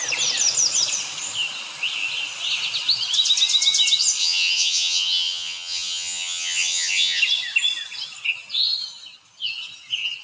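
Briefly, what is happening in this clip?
A thrush singing.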